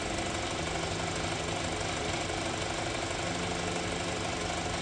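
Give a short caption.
Volkswagen Golf engine idling with a steady mechanical clatter.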